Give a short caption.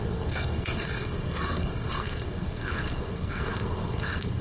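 Rockwell 6C safety razor scraping through lathered stubble: faint, short, crackly strokes in quick runs with small gaps between them.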